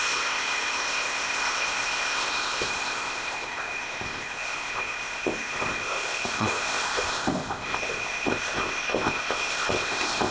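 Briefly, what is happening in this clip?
12¼-inch gauge steam locomotive with coaches, built by the Exmoor Steam Railway, pulling away from a standstill.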